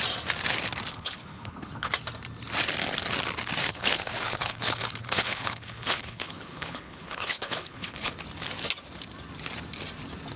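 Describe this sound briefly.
A plastic bag of barbecue charcoal crinkling and rustling in repeated bursts as it is rummaged and lumps of charcoal are lifted out with tongs.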